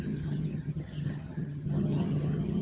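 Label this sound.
rumble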